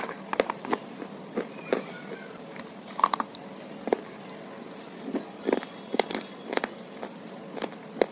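Edible clay slate bars being snapped and bitten, giving sharp, dry crunches at irregular intervals, several in quick succession at times.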